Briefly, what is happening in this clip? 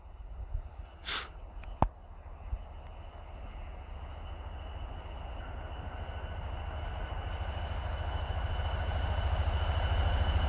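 TEP70 diesel locomotive approaching at speed.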